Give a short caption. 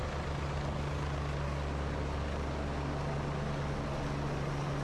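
Helicopter flying close by, its rotor and engine running steadily at a constant pitch, with no rise or fall in loudness.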